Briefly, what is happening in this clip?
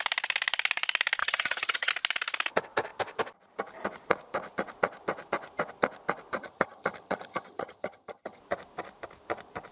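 Felting needles in a wooden-handled multi-needle tool stabbing repeatedly through wool into a foam pad.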